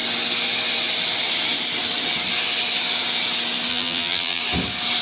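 Ferm GRM1028 pressure washer running steadily: a motor hum under the hiss of the water jet striking a ribbed mat. A short low thump about four and a half seconds in.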